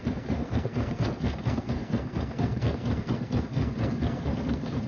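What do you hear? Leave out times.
Jaw crusher running under load, its corrugated jaw plates working steadily on a chamber full of stone with a rapid, even, heavy pulsing and rock grinding between the plates.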